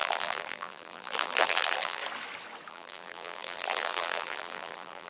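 Small sea waves lapping and washing over rocks and stones at the shoreline, in three swells, the loudest about one and a half seconds in.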